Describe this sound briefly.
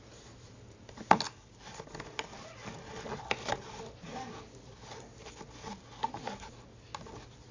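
Cotton fabric rustling as gloved hands handle a large doll and move its arms.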